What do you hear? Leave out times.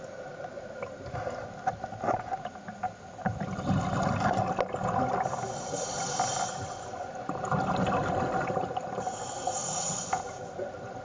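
Scuba diver breathing through a regulator underwater.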